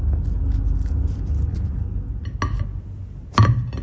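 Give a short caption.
Kitchen handling noises while finishing buns on a baking tray: scattered light taps and clicks with soft rustling.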